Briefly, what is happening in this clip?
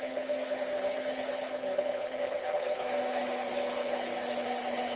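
Moulinex immersion blender running steadily at one speed in a tall plastic beaker, emulsifying egg yolks with melted butter that is being poured in as the hollandaise thickens. An even, unchanging motor hum.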